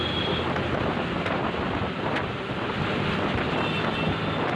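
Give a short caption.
Road vehicle noise: an engine running amid traffic, with repeated knocks and rattles and wind on the microphone.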